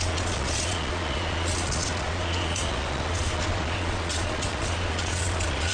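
Light, scattered clicks and crackles as wooden chopsticks pick fried chicken pieces off a wire draining rack, with a small cluster of clicks near the end, over a steady low hum.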